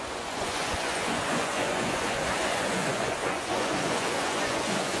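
Small waves breaking and washing up a sandy shore, a steady rush of surf.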